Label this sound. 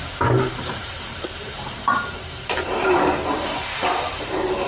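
sizzling pan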